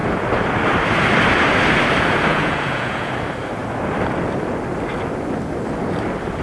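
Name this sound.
wind noise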